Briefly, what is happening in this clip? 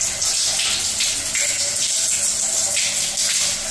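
Water gushing from an open galvanised-iron pipe outlet and splashing onto a tiled floor: a steady spatter with many small irregular splashes. The pipe is being flushed after an acid cleaning, and the stream carries dissolved rust and dirt out of the line.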